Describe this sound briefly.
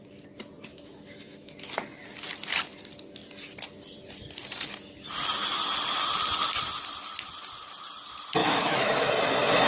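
A few faint clicks and handling knocks.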